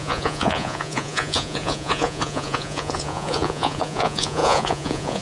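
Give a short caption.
Close-miked chewing and biting of mala xiang guo and rice.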